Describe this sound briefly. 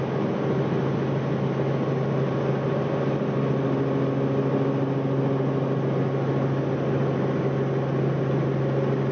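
Steady engine and rotor drone heard inside a light helicopter's cabin in flight.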